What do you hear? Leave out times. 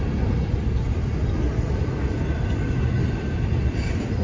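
Double-stack intermodal container well cars of a freight train rolling steadily past: a continuous low rumble of steel wheels on rail.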